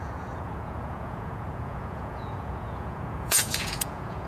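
A single sharp air rifle shot about three and a half seconds in, followed by two faint clicks within half a second, over a steady low background rush.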